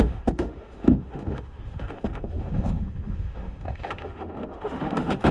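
A gillnet and its rope being hauled in by hand over the wooden gunwale of a small boat, making irregular knocks and scrapes against the hull, over a low rumble.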